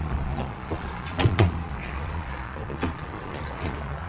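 Drawers of a metal rolling tool chest being slid shut and open on their runners, with a few sharp metallic clacks, the loudest pair about one and a half seconds in.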